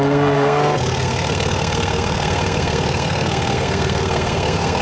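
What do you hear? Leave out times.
Pickup truck engine accelerating.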